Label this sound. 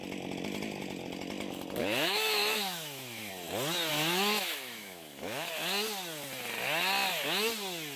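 chainsaw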